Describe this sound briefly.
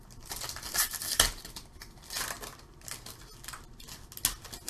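A foil pack of Upper Deck Synergy hockey cards being torn open and crinkled by hand, in several rough bursts of tearing and rustling.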